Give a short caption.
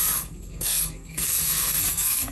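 A steel trowel scraping and smoothing a bed of fresh cement mortar on a floor, in about eight rough scraping strokes.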